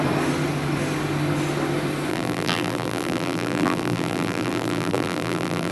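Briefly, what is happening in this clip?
Screw press juicer running steadily while pressing celery: its electric motor and gear reduction box give a low, even hum. A few short knocks sound over it.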